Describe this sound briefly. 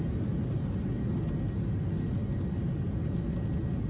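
Aircraft cabin noise in a Boeing 737-800: a steady low rumble with a faint hum.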